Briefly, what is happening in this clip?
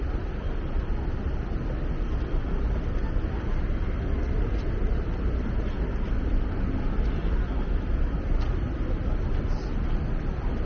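City street ambience: a steady low rumble of traffic with a faint murmur of voices.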